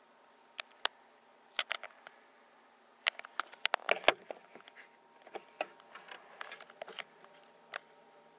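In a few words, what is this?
clicks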